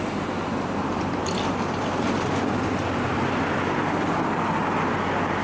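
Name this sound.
street traffic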